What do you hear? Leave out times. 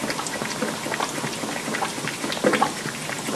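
Cat lapping milk from a ceramic bowl with its tongue.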